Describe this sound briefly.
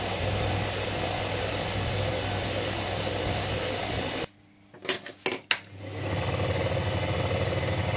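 Small metal lathe running with a steady motor hum.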